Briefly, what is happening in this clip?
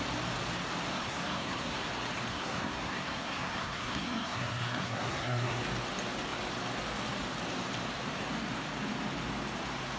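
Standard gauge tinplate toy trains running on three-rail tinplate track: a steady, even rattle and rumble of metal wheels on the rails, with a low hum under it.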